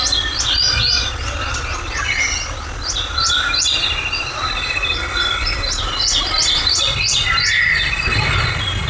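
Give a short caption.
Small birds chirping on and off, many short trills and repeated high notes, over a steady low background rumble.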